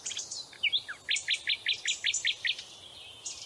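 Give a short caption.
Songbirds singing: a string of high chirps broken by several fast trills of repeated notes.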